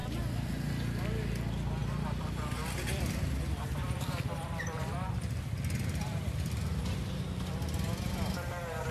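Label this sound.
scooter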